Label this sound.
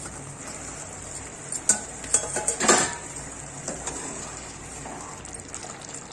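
ladle and pot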